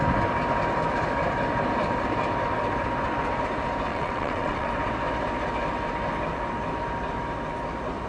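BR Class 14 diesel-hydraulic shunter D9551, with its Paxman Ventura diesel engine, running as it moves slowly away along the yard tracks, fading gradually, with a steady high whine throughout.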